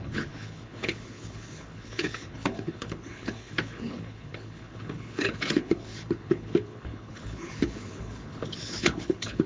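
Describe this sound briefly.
Irregular clicks, light knocks and rubbing of engine parts being handled and worked into place by hand while the lower intake manifold and its tube are fitted, over a steady low hum.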